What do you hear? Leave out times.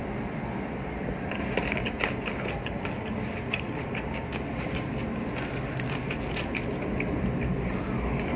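Close-up chewing of spicy squid-skin salad and raw leafy greens.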